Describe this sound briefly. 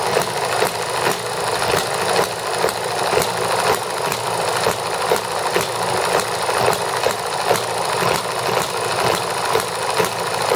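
Small horizontal model gasoline engine running on its own, a steady, even train of sharp firing pops.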